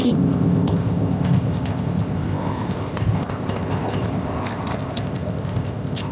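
Small metal compressor parts, such as valve springs and pins, clinking and tapping against a steel tray as they are handled. A handful of separate clicks are heard, a cluster of them late on. A steady low drone runs underneath.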